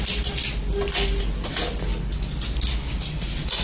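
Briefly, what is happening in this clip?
Green protective tape being peeled off the plastic body of a Cameo 4 vinyl cutting plotter, with plastic packing pieces handled: a run of irregular crackles, taps and clicks.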